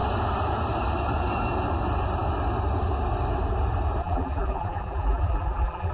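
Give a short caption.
Jet engines of a Hainan Airlines Airbus A330 airliner running as it taxis, a loud steady rumble with a faint whine above it.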